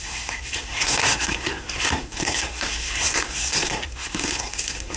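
Packaging and box contents being handled: irregular crinkling and rustling of paper and plastic with scattered light clicks and taps, the sharpest click about a second in.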